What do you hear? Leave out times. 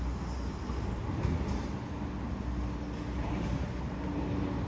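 Demolition-site noise: a Liebherr high-reach demolition excavator's diesel engine drones steadily while its jaws break up the concrete building, with debris clattering down and road traffic passing by.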